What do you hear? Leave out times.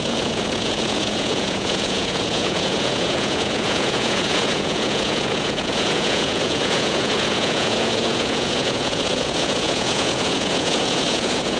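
Motorcycle engine running at road speed under a loud, steady rush of wind on the microphone, its note drifting slowly up and down with the throttle.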